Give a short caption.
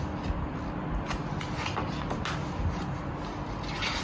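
Paper pages of a picture book being handled and turned, with several soft, brief rustles and flicks.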